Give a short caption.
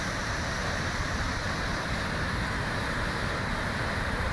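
Putna waterfall rushing steadily down a rocky gorge, a constant even noise.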